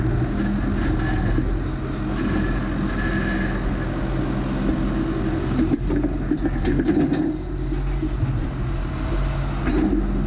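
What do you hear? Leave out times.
Massey Ferguson MF50E backhoe's Perkins diesel engine running steadily under working load. A few knocks and scrapes from the bucket in the gravel.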